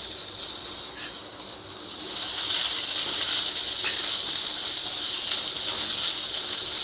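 Chopped onions sizzling in hot oil in a wok as they are sautéed with ginger and garlic, stirred with a spatula. The sizzle is a steady hiss that grows louder about two seconds in.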